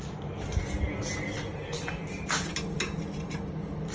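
Metal tongs clinking and scraping against a steel bowl while marinated fish pieces are lifted out, with a few sharp clinks about a second in and near the three-second mark, over a steady low hum.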